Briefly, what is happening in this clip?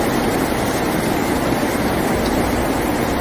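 Steady rushing noise of a storm.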